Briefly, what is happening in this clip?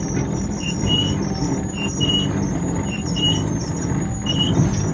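Cable-hauled haulage-way trolley running up a steep rail incline.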